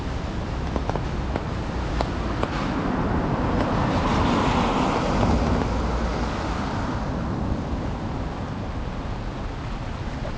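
A taxi passing on a wet road: the hiss of its tyres on the wet asphalt swells, peaks around the middle and fades away, over a steady low rumble.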